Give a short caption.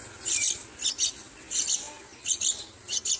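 Yellow-vented bulbul nestlings begging at the nest.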